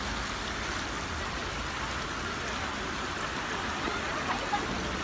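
Steady rush of water from a waterfall running over rock.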